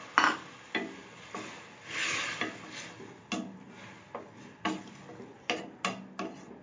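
Slotted spatula stirring potatoes, peas and tomatoes in a metal pan, scraping and knocking against the pan a dozen or so times at uneven intervals, over a light sizzle.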